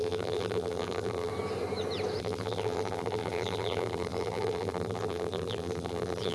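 Distant EMD WDP4D diesel locomotive running, a steady low drone. Small birds chirp over it again and again in short falling notes.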